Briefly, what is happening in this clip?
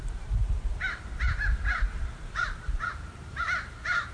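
Several crows cawing in repeated bursts of short, harsh calls, over a low rumble.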